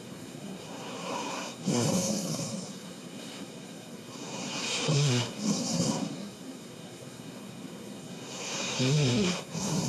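A golden retriever snoring in slow breaths. A softer breath comes about two seconds in, then louder snores about five and nine seconds in, each followed by a breathy exhale.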